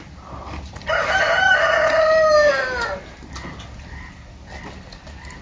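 A rooster crowing once, a single call of about two seconds that drops in pitch as it ends.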